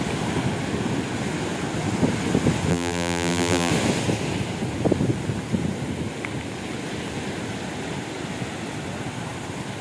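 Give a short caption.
Sea surf washing up a sandy beach.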